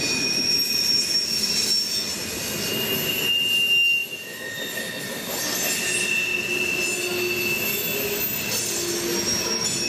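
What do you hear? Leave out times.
Loaded coal hopper cars of a freight train rolling past: a steady rumble of wheels on rail.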